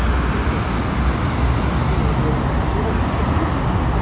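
Street ambience: a steady low rumble of city traffic, with faint distant voices of passers-by.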